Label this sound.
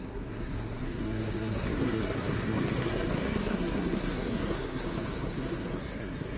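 locomotive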